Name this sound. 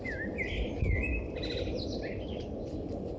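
bird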